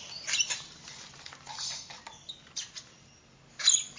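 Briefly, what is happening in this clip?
Young lovebird chicks, about a month old, giving short, high-pitched chirps and squawks, in irregular clusters of quick calls.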